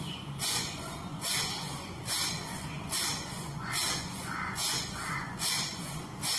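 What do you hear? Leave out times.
A woman's forceful nasal exhalations in kapalbhati breathing.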